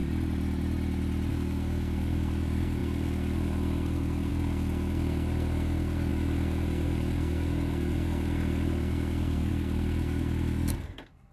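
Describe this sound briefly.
Kawasaki Z750S inline-four engine idling steadily through an aftermarket exhaust, running cleanly with no extraneous noises.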